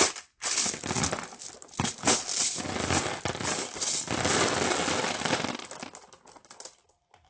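Clear glass marbles poured from a mesh net bag into a plastic tub, a dense clattering rattle of glass on plastic and on glass that thins out and stops about six seconds in.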